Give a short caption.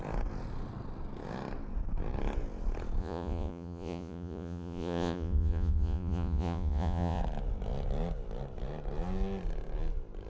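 Engine and propeller of a 3D aerobatic RC plane hanging nose-up on its prop.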